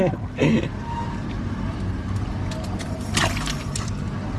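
A small engine running steadily with an even low hum, with a short noisy burst about three and a half seconds in.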